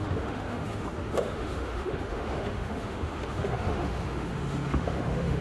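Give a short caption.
Water splashing and lapping around a kayak as it is paddled along a river.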